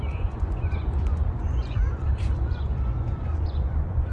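Small birds chirping in short calls over a steady low rumble, with light footsteps on a concrete sidewalk.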